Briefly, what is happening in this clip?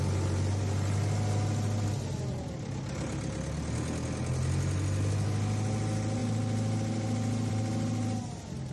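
Heavy farm machinery engines running with a steady deep hum, the pitch shifting a few times.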